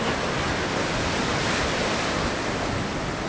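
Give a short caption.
Pacific Ocean surf breaking and washing ashore.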